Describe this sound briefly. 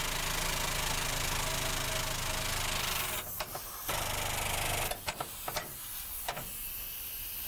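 Hydraulic vehicle lift working under a pickup truck.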